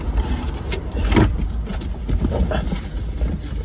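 A low steady rumble inside a car, with faint rustling as a person shifts across the seats and one sharp click or knock about one and a half seconds in.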